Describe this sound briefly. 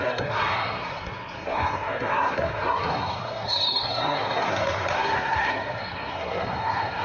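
Basketball game in a large echoing gym: a ball bouncing on the court amid the voices of players and spectators. Three brief high-pitched tones cut through at intervals.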